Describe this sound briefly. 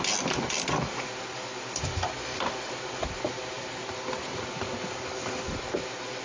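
Ratchet and socket clicking while backing out a heater-assembly mounting bolt.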